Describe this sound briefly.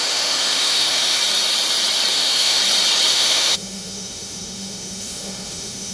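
CNC plasma torch cutting steel plate.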